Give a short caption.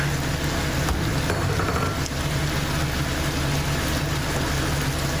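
Meat and vegetables sizzling in a wok over a gas flame as a wooden spatula stirs and tosses them, over a steady low hum.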